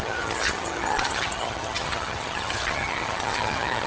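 Birds on a frozen pond giving faint, short calls at intervals over a low steady rumble, with a few sharp clicks.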